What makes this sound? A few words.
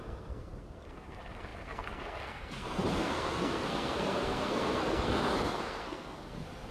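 ocean waves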